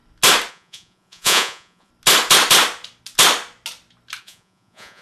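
Tokyo Marui Hi-Capa 5.1 Gold Match gas blowback airsoft pistol firing six sharp shots: two single shots, then three in quick succession, then one more, with a few fainter clicks between.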